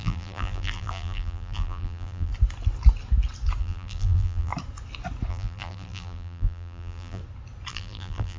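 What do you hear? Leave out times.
A Samoyed and Shiba Inus chewing and biting pieces of shredded cooked chicken.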